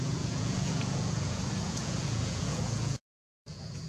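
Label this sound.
motor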